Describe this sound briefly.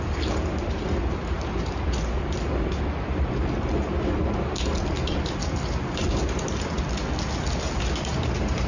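A small fire burning in a metal can, giving faint scattered crackles and ticks over a steady low outdoor rumble.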